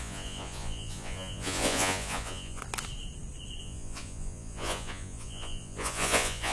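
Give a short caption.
Rustling and knocking of plastic-wrapped packets being handled and set down on a cardboard sheet, in short irregular bursts.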